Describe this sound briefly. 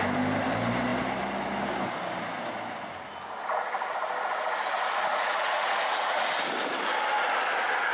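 NJ Transit Arrow III electric multiple-unit train passing close on the near track: a steady loud rush of wheels on rail with faint wheel squeals.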